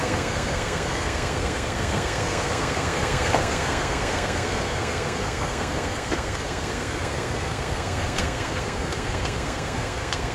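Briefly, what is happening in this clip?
Steady even hiss, with a few sharp metal clicks and taps from the parts of a Suzuki 15 hp outboard's lower-unit gearbox being handled and fitted together.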